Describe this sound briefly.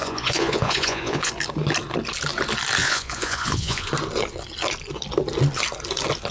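Crispy fried chicken drumstick coating crunching as several children bite and chew.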